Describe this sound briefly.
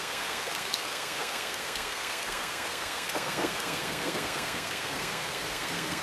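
Steady heavy rain with rolling thunder.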